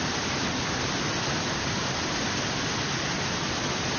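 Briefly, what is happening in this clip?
Small waterfall on a rocky stream pouring over boulders into a pool: a steady, even rush of falling water.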